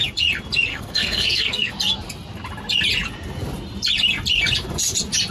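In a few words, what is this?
budgerigar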